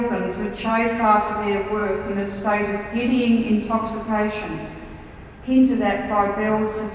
neoscenes: Talking Blak - Tony Birch - neoscenes: Talking Blak
Melbourne VIC, Australia